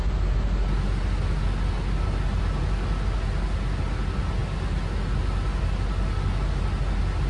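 Steady low rumble and hiss of a bus cabin on the move, engine and tyres on a rain-soaked road, with a faint steady whine over it.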